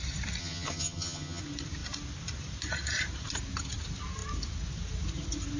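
Metal tongs clicking and clinking against a wire grill rack and grilled crabs as the crabs are lifted off, in scattered irregular clicks with one sharp loud click about half a second in, over a steady low rumble.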